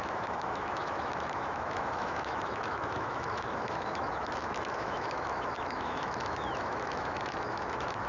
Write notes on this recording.
The Drive Moor Place Woodlands Woodlands Avenue Westfield Grandstand Road, A lark sings, from an unseen perch, somewhere in the rough grass, The squall hits, a chocolate labrador comes to explore, Crows criss-cross the grassland below me